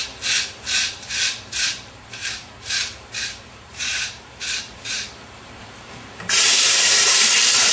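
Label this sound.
straight razor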